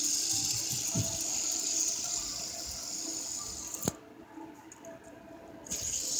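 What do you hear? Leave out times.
White plastic three-armed fidget spinner flicked into a spin, its metal bearing whirring with a steady high hiss that slowly fades.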